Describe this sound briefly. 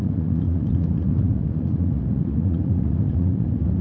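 Jet airliner cabin noise during takeoff: the engines at takeoff thrust give a loud, steady low rumble as the plane rolls down the runway, lifts off and climbs.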